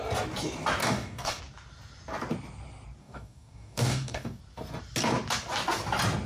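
Tool-cabinet drawer sliding open, then hand tools clanking and rattling as someone rummages through the drawer looking for side cutters. The loudest is one sharp clank about halfway through, followed by a run of smaller clanks.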